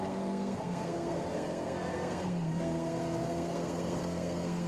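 Rally car's engine running hard under load, heard from inside the cockpit. Its pitch steps down once about halfway through.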